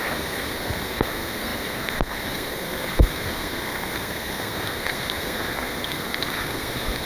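Kayak being paddled: three sharp knocks about a second apart in the first few seconds, the last one deeper, then only faint water hiss with a few light ticks.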